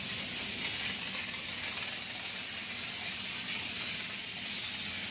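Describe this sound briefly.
Steam car wash gun spraying a steady jet of steam onto a car's bodywork, giving a continuous high hiss.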